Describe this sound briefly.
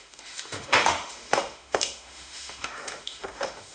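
Eating at a table by hand: irregular light clicks, taps and knocks of fingers and food against ceramic plates, with mouth sounds of chewing.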